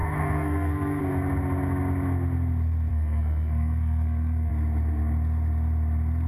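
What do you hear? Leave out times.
Sea-Doo GTX jet ski running at cruising speed.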